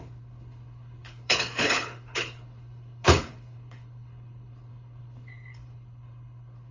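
Microwave oven door opened and slammed shut, with a sharp bang as the loudest sound, then two keypad beeps, after which the microwave starts running with a low steady hum.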